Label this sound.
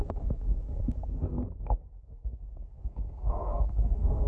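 underwater rumble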